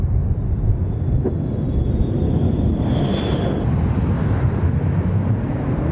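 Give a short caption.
The jet engines of a B-1B Lancer rumbling as the bomber passes low on landing approach.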